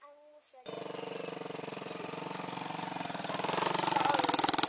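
Small youth ATV's single-cylinder engine running with a fast, even pulse, starting abruptly about a second in and revving up, louder and slightly higher, near the end.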